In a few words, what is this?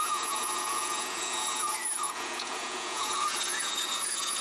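bandsaw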